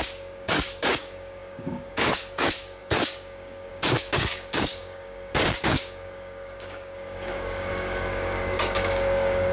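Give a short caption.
Short, sharp spray blasts, about two dozen in irregular runs, cleaning dust out of the parts of a CNY E900 embroidery machine, over a steady hum.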